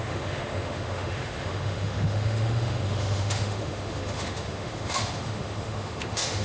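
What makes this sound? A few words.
engine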